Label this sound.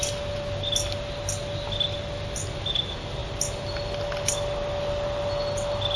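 insects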